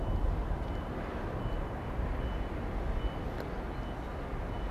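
Freight train's container wagons rolling away over the rails, a steady low rumble. A faint high beep repeats a little more than once a second.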